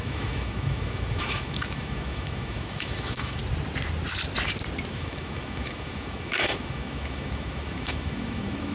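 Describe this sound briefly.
Scattered sharp snips and clicks of metal scissors cutting pieces off a lipstick, with light taps and rustles of small tubes and tools being handled.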